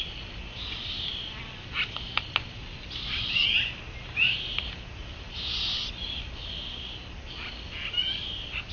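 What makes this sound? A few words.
owl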